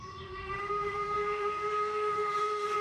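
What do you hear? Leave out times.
Steam locomotive whistle blowing two long, steady blasts.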